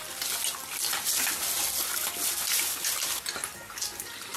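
Close-up eating of crisp roasted lamb ribs: chewing, sucking and tearing meat, heard as a steady stream of small wet crackling clicks.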